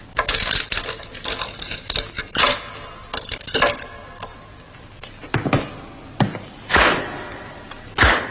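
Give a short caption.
A beating: a burst of scuffling.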